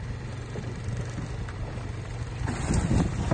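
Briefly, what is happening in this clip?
Fishing boat's engine running with a steady low hum.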